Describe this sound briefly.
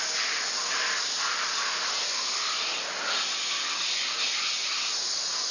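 Shower spray running onto a body and swimsuit.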